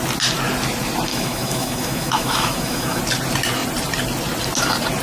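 A few faint, sharp clicks of a fork against a ceramic plate as a piece of salmon is cut. The sharpest comes a little under half a second in, with softer ones spread over the rest.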